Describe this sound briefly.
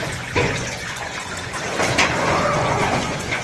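Water from a garden hose running through a new galvanized steel rain gutter, trickling and dripping at a joint, with a few sharp drip ticks. The water is leaking back at the joint and running onto the wooden fascia board.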